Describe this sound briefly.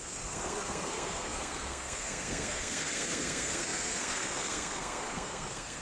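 Small waves breaking and washing over a pebble beach.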